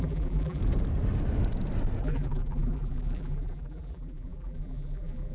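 Car driving along a rough dirt track, heard from inside the cabin: a steady low rumble of engine and road noise that eases somewhat about two-thirds of the way through.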